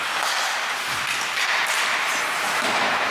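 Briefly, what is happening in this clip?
Ice hockey play: skates scraping across the ice, with several sharp clacks of sticks hitting the puck.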